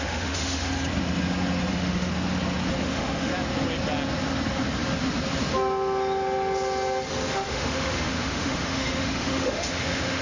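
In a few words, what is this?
passenger train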